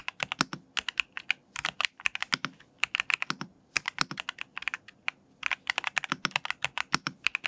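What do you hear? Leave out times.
Typing sound test on a Feker LK75 V3 mechanical keyboard with Akko MDA-profile PBT doubleshot keycaps over lubed and filmed Dareu Skye Blue switches, the board tape-modded with plate and case foam.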